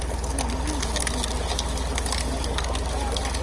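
Tractor's diesel engine running steadily to drive a sugarcane juice crusher, a fast low chugging with scattered light clicks over it.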